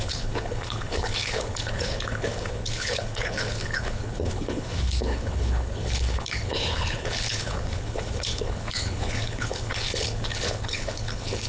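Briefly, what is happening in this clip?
Close-miked eating sounds of someone eating chicken and rice by hand: chewing, lip smacks and many short wet mouth clicks throughout.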